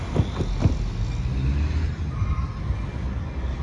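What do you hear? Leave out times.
Diesel freight locomotives, EMD GP15-1s with 12-cylinder EMD 645 engines, running as the train approaches.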